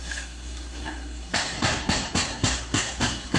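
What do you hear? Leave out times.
Excavator demolishing a building, with a low, steady engine hum underneath. There is one loud knock.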